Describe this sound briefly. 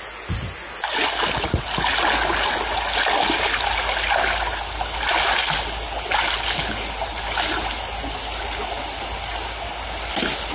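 Shallow stream water trickling and sloshing as a person wades in it and reaches into the water, over a steady high hiss.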